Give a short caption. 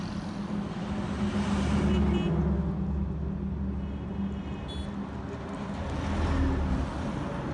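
Heavy diesel tanker lorries and other highway traffic passing close by, engine and tyre noise swelling and fading with each vehicle. Short horn toots sound several times.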